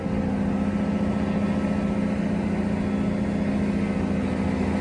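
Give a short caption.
Volvo EC700 large crawler excavator's diesel engine running steadily, with a deep drone.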